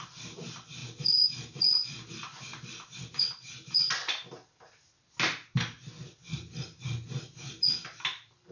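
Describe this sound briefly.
A rolling pin working paratha dough on a wooden board.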